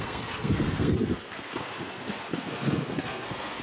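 Small garden fountain splashing into a pond: a steady hiss of falling water. Wind buffets the microphone in low gusts, loudest about a second in and again near three seconds.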